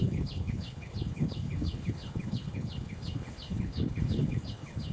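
A small animal's high call repeating evenly about three times a second, each a short downward note, over loud uneven low rustling noise.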